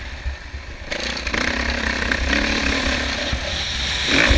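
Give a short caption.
Kawasaki KX450F single-cylinder four-stroke motocross engine revving up and down hard as the bike is ridden around a dirt track, heard from a helmet-mounted camera. Several sharp knocks cut through the engine noise at intervals.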